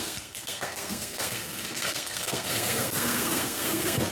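Paper and packing rustling and crinkling as a cardboard shipping box is opened and unpacked by hand, with scattered small clicks and taps and a louder stretch of rustling about three seconds in.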